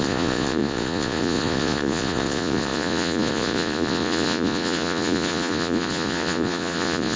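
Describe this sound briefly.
Heavy rain drumming on a car's roof and windshield, heard from inside the cabin: a steady patter with many sharper knocks of single big drops.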